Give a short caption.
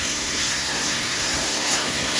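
Pressure washer spraying a steady jet of water onto the fan grille of a split AC outdoor unit: a continuous, even hiss of spray.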